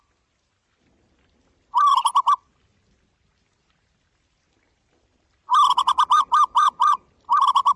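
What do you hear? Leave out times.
Zebra dove calling.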